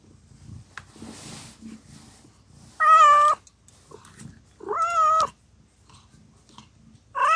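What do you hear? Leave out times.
Calico mother cat in labor meowing repeatedly.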